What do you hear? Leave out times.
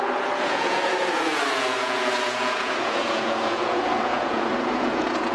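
MotoGP race motorcycle engines running at high revs, a loud continuous scream whose pitch sweeps up and drops several times as the bikes accelerate and shift gears.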